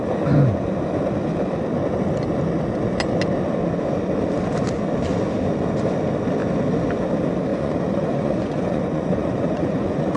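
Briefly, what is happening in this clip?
Primus Omnifuel stove burner running under a coffee kettle, a constant rushing noise. Over it come a few light clinks and scrapes of a fork on a metal frying pan.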